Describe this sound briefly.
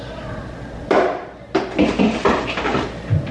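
Kitchen handling noises.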